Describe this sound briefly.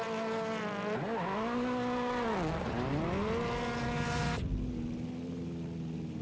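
Turbocharged four-cylinder rally car engine, a Ford Fiesta rallycross car, held at high revs while drifting, dropping sharply and climbing back several times as the throttle is lifted and reapplied, with tyre noise under it.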